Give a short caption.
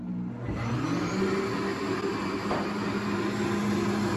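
Countertop blender running, grinding salsa of tomatoes, jalapeño and garlic.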